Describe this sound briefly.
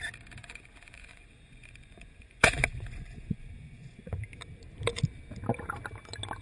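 Underwater water noise from a snorkeler's camera: a steady hiss.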